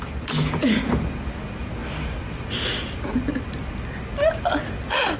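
A young woman's short breathy vocal sounds: a sharp exhaled laugh, then quick huffs of breath and soft giggles, a few short bursts spread over several seconds.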